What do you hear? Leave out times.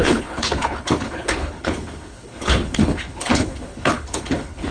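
A dog pawing and scratching at a lever door handle, rattling the handle and door in a string of clicks and knocks.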